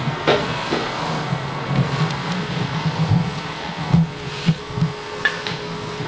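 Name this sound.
door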